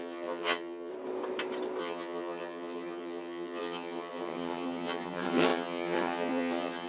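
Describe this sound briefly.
Hand screwdriver driving screws into the metal leg brackets of a grill-table frame, with scattered sharp metal clicks and knocks as the parts are handled.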